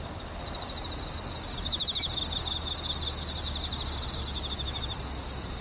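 Insects trilling, cricket-like: a steady high trill with louder bursts of rapid chirps about two seconds in and again at the end, over a faint low hum.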